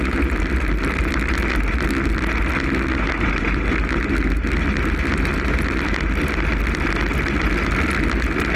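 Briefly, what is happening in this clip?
Snowmobile engine running steadily at riding speed, heard from the camera mounted on the sled, with wind buffeting the microphone.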